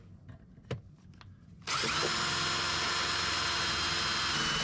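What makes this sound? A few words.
drill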